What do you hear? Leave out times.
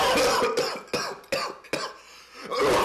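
A man coughing hard several times and clearing his throat, set off by the burn of very spicy fried chicken.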